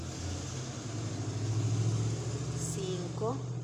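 Low engine rumble of a passing motor vehicle, swelling to its loudest about halfway through and then easing off.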